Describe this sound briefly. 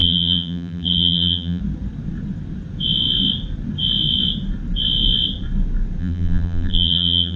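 Fire alarm sounding faintly in the temporal-three evacuation pattern: three high-pitched beeps, a pause.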